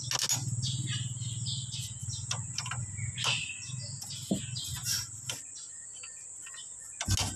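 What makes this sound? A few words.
ratchet wrench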